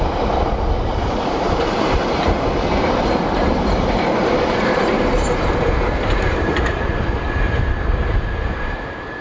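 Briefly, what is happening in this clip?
A Bakerloo line tube train (London Underground 1972 Stock) passing on the rails, its wheels clicking over the joints, with a steady whine riding over the rumble.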